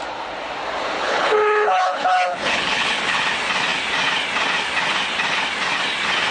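Train horn sounded about one and a half seconds in, short notes stepping between two pitches. Then an express hauled by a Class 91 electric locomotive passes at speed with a loud, steady rush of wheels on rail.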